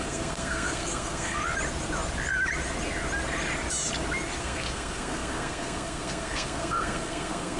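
Bush ambience of birds calling in short scattered chirps, over a steady low hum and faint quick high-pitched ticking.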